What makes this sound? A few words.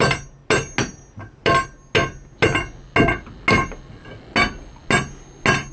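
hammer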